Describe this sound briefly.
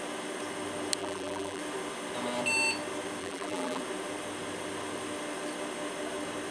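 IBM PC XT (model 5160) running through its power-on self-test: a steady hum from the cooling fan and spinning hard drive with a regular pulsing, and a few light drive clicks.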